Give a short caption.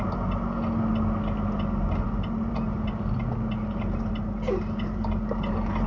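Semi truck's engine running steadily, heard from inside the cab, with light irregular ticking over the drone.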